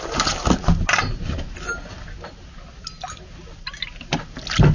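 Wire whisk clinking against a stainless steel mixing bowl of pancake batter, with a few sharp knocks in the first second, a quieter stretch, then two more knocks near the end.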